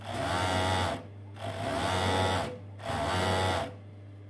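MO-6714S industrial overlocker stitching a side seam in knit fabric, running in three bursts of about a second each with short pauses between, over a steady low hum.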